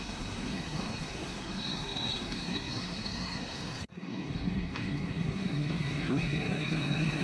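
Steady running noise inside a car's cabin as it moves slowly. About halfway through it cuts off suddenly and gives way to outdoor ambience with a steady low hum.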